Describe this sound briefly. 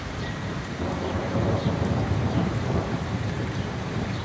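Steady rain falling.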